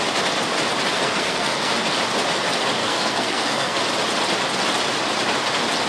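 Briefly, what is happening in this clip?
Steady rain falling on hard surfaces, an even, unbroken hiss that holds the same level throughout.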